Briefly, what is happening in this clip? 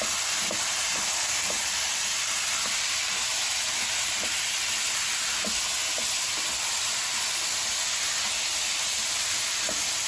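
Runner beans and potatoes sizzling in hot ghee in a frying pan, a steady hiss, with scattered light ticks and knocks as they are stirred with a wooden spoon.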